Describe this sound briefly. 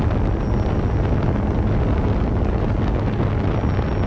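A camera drone's electric motors and propellers whirring steadily in flight, with wind rushing over the microphone.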